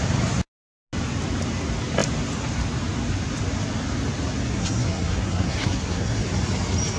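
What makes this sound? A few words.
ambient noise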